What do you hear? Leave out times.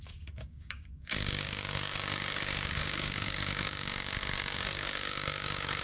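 Impact wrench running in four long bursts on the U-joint saddle bolts of a semi truck's driveshaft front yoke.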